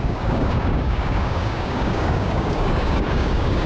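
Ocean surf washing into a narrow channel between lava rocks, with wind buffeting the microphone as a steady low rumble.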